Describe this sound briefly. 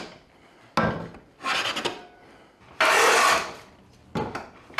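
Bandsaw running and cutting a board: a steady whine with several held tones.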